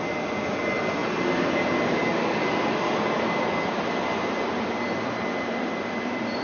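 Taiwan Railways E200-series electric locomotive passing slowly alongside the platform: a steady rushing noise with a thin high whine, swelling to its loudest about two seconds in as the locomotive draws level.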